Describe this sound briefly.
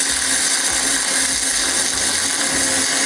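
MIG arc from a spool gun welding quarter-inch aluminum plate under pure argon, burning continuously as one long steady bead with a low hum under the arc noise.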